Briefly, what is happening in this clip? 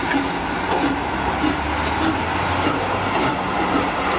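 4-8-2 steam locomotive running slowly along yard track: a steady hiss of steam with clicks and clanks from the wheels and running gear over the rails.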